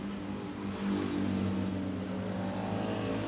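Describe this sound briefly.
A motor vehicle's engine running and rising in pitch as it accelerates.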